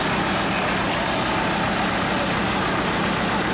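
JCB backhoe loader's diesel engine running steadily at idle.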